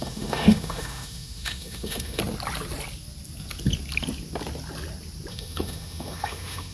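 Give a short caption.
Kayak paddling: paddle blades dipping and splashing through the water.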